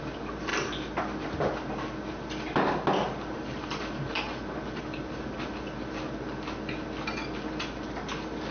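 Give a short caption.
Metal chopsticks and spoons clinking and tapping against ceramic bowls and plates during a meal. Scattered light clicks.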